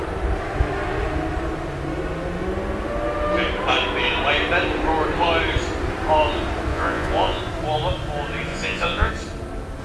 Jacksons Ln, Scarborough, UK - gold cup 2022 ... 600 group one practice ...
the steve henshaw gold cup 2022 ... 600 group one practice ... dpa 4060s on t-bar on tripod to zoom f6 ... red-flagged then immediate start ...